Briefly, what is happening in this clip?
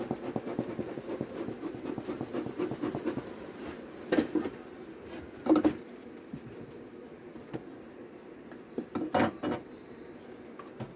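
Wooden hive frames clicking and knocking as they are handled and shifted, over the buzz of honeybees from the open hive.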